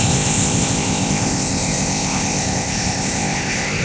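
Jet airliner engines running on the ground before take-off: a steady, even hiss.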